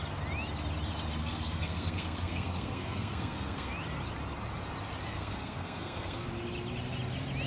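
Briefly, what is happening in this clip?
Road traffic and a car engine humming, with the calls of a large flock of birds overhead heard as many short, high chirps throughout.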